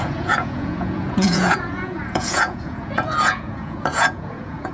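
A utensil scraping and stirring around a wok of frying red ants and ant eggs: a series of short scrapes, one every half second to a second.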